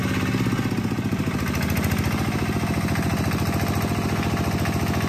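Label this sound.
diesel engine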